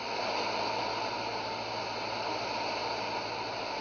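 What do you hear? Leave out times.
Shortwave receiver's AM audio tuned to an unidentified open carrier on 9300 kHz: dead air, heard as steady static hiss with no programme.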